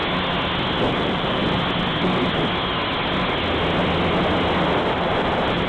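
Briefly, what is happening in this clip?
Blade 180 quadcopter's motors and propellers running steadily, heard close up from on board, with a dense rush of wind on the microphone.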